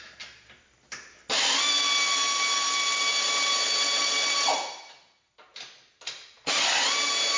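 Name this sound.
power tool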